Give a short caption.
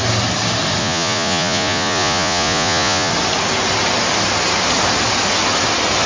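Mass of burning matchsticks giving a steady rushing hiss as the match heads flare and the fire burns.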